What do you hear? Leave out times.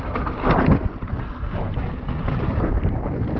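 Wind rushing over an action camera's microphone as a mountain bike rides down a wet trail, with many sharp knocks and rattles from the bike over rough ground.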